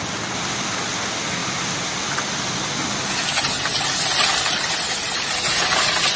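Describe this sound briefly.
Heavy downpour of rain and hail, a steady dense hiss.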